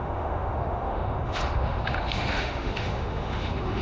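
Wind on the microphone, then from about one and a half seconds in, irregular crackling and rustling of dry reeds and grass being trodden and brushed underfoot on the bank.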